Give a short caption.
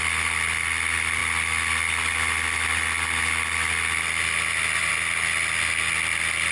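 Paramotor engine and propeller running steadily in flight, a constant loud drone with no change in throttle.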